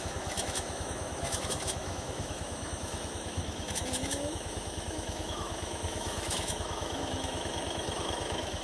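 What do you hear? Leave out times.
Vehicle engine idling with a steady low, even throb, with a few sharp clicks over it.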